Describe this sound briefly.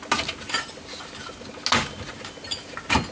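Metal case and loose sheet-metal cover panels of a Philips PM5716 pulse generator being handled on a workbench.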